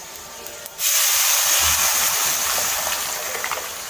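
Tomato rasam mixture poured into a kadai of hot tempering oil, setting off a sudden loud hiss and sizzle about a second in that slowly dies down.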